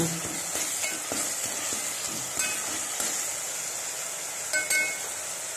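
Onion-tomato masala frying in oil in an aluminium pot, a steady sizzle, cooked to the point where the oil has separated. A metal ladle stirs it and knocks against the pot a few times; the loudest knock, a little past halfway, rings briefly.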